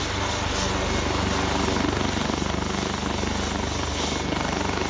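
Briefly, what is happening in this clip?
Fire department turbine helicopter running on the ground with its rotors turning, a steady loud engine and rotor noise with a high turbine whine.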